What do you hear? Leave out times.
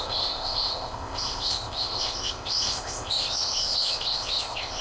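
Small songbirds singing in woodland: long, rapid, high trilling and twittering phrases in three spells with short lulls between, over a faint steady hiss.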